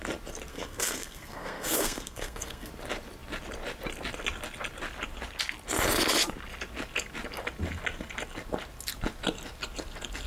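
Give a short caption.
Close-miked eating: crunching and chewing of fresh lettuce and slurping of bún chả rice vermicelli noodles. Four louder slurps stand out, spread through, with steady small crunches and mouth clicks between.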